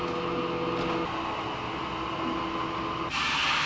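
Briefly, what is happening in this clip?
Food-processing machinery running with steady tones.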